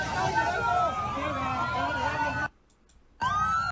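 Police sirens wailing, two at once with slowly rising and falling pitch, over crowd shouting and voices. The sound cuts off abruptly about two and a half seconds in, and a single short rising siren whoop follows near the end.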